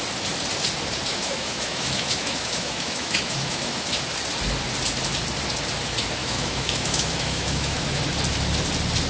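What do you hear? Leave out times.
Steady rain falling on trees and puddles: an even hiss dotted with many individual drops ticking.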